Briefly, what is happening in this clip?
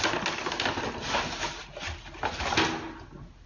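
Brown kraft-paper shopping bag rustling and crinkling as a hand reaches in and handles its contents.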